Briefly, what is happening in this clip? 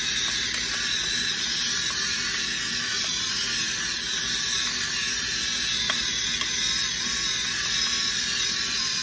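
Stainless-steel pepper mill grinding black pepper steadily.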